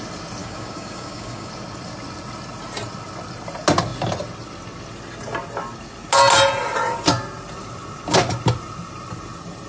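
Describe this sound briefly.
Spice masala of onion, ginger-garlic and ground spices simmering in oil in a steel karahi, a low steady bubbling. It is broken by several sharp clinks and knocks of the spatula, glass lid and pans.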